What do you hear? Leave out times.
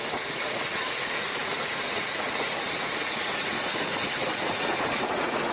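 An engine running steadily under a loud, even hiss.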